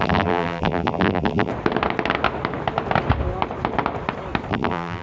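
Fireworks display going off: a rapid, irregular string of sharp pops and crackles, several a second, with a louder pop near the end.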